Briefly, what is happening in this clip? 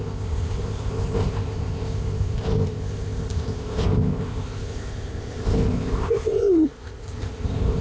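Strong wind with rain hissing against a small boat's fabric canopy at night, rough enough that the boat drags anchor.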